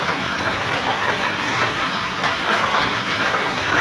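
Steady background noise with a few faint ticks, with no clear source beyond the recording's own room noise.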